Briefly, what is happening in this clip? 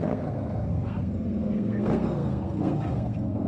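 A procession of Harley-Davidson touring motorcycles with V-twin engines running as they ride slowly past one after another.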